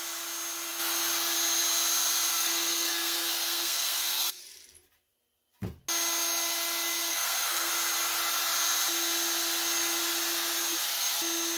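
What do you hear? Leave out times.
DeWalt compact router running at speed as it cuts the edge profile on an end-grain hardwood cutting board.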